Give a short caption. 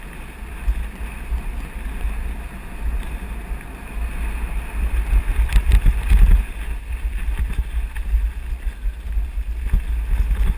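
Wind rumbling on a GoPro's microphone while a mountain bike rides along a dirt forest road, with tyre noise and the odd knock from the bumpy track.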